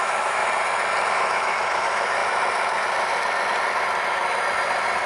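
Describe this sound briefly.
HO scale model train of double-stack container well cars rolling past behind a Union Pacific diesel, its wheels giving a steady, even running noise on the track.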